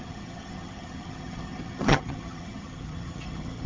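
Steady low hum of a Toyota Corolla idling, heard from inside the cabin, with one short sharp clunk about two seconds in.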